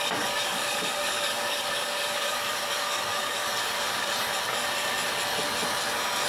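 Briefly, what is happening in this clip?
Wagner electric heat gun running steadily, its fan blowing hot air in an even rush with a faint hum, used to warm double-sided adhesive tape so it sticks better.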